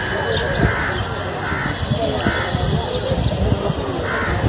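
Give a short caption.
Crows cawing several times, with indistinct voices underneath.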